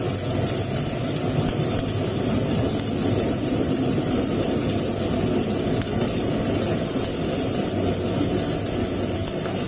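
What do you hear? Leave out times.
Welding arc burning on an overhead steel butt joint, a continuous even hiss without a break.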